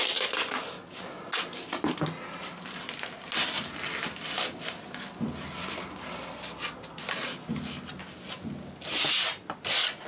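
Masking tape being pulled off the roll and torn into strips, then pressed and rubbed down over crumpled card: sharp rasping rips at the start and again near the end, with taps and rustling between.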